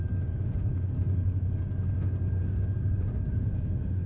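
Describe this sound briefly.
Engine of a DB class 294 diesel-hydraulic shunting locomotive running steadily while under way, heard from inside the cab. The sound is a low drone with a steady high whine over it and scattered clicks.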